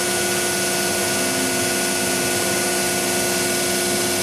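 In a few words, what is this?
CNC router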